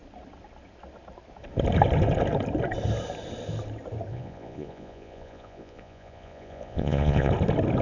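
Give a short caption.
Scuba diver breathing through a regulator underwater.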